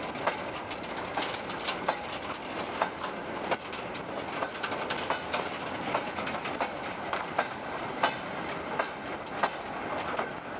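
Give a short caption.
Freight train of steel mineral wagons rolling slowly past close by: steady rumble and rattle of the wagons, with a continuous run of sharp wheel clicks over the rail joints (clickety-clack).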